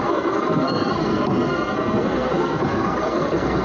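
Jet boat's outboard motor running steadily at low revs, with one sharp click about one and a half seconds in.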